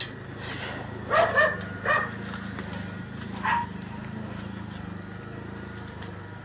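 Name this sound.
dog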